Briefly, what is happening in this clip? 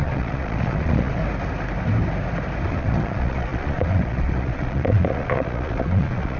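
Heavy rain on a car's windshield and roof, heard from inside the car.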